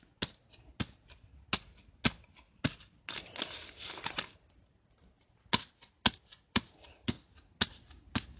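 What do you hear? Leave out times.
Lined notebook paper being torn apart by hand: many sharp rips and crackles, with a few longer tearing sounds.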